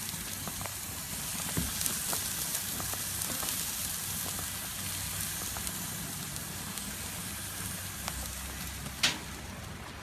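Vegetables sizzling in a wire basket on a gas grill: a steady sizzling hiss with scattered small crackles, and one sharp click near the end.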